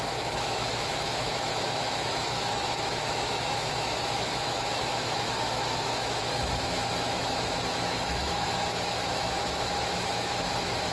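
Steady fan-like hiss and hum of a large-format gantry laser marking machine running, with a deeper hum coming in about six seconds in as the gantry and marking head travel.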